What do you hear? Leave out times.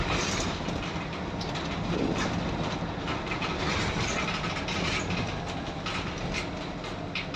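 Inside the upper deck of a moving Scania N94UD East Lancs OmniDekka double-decker bus: steady diesel engine drone and road noise, with frequent short rattles and knocks from the body and fittings.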